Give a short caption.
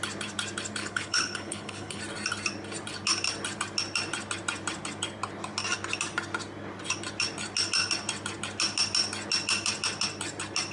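Metal utensil beating against a ceramic bowl: rapid clinking and scraping in quick runs as instant coffee, sugar and water are whipped by hand for dalgona coffee, the mix not yet frothing. A low steady hum runs underneath.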